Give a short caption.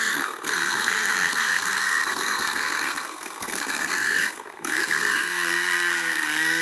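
Stihl two-stroke chainsaw freehand ripping a squared log lengthwise into lumber.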